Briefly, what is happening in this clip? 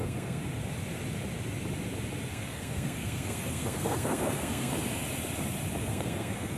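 Ocean surf breaking and washing up a sandy beach, with strong wind rumbling on the microphone throughout.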